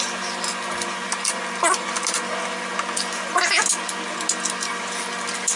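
Scattered light clicks of small screwdriver bits and tools being handled, over a steady low hum. About one and a half and three and a half seconds in come two short pitched calls like a cat's meow, the loudest sounds here.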